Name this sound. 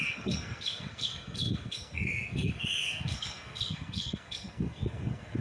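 bird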